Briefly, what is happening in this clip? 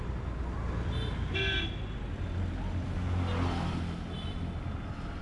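Road traffic with vehicle horns honking over a steady rumble of engines.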